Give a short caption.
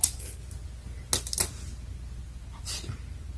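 A Pomeranian–Spitz mix dog tussling with a plastic ballpoint pen on a wooden floor.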